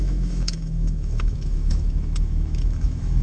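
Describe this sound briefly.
UAZ van's engine running under way, heard from inside the cab, its pitch rising and falling several times as the van climbs and changes speed. A few sharp clicks or rattles stand out over the engine.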